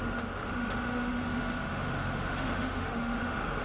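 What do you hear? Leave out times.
Concrete-pour machinery running steadily: a continuous engine drone with a steady high whine over it, and a few faint knocks.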